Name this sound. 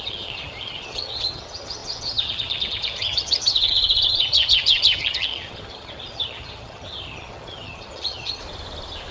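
bird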